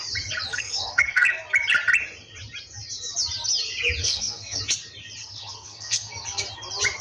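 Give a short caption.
A chorus of many small birds chirping and twittering together in an aviary: a dense, continuous high chatter.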